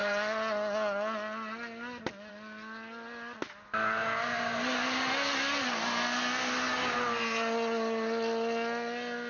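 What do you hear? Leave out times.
Renault Clio rally car's four-cylinder engine running hard at high revs.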